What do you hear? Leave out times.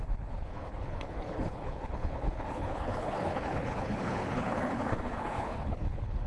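Steady low rumble of heavy machinery running, with wind on the microphone.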